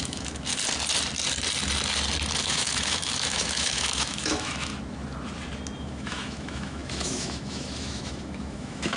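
Small clear zip-lock plastic bag of bicycle mount clamps crinkling as it is handled, loudest in the first half. A single tap about four seconds in, then only faint rustling.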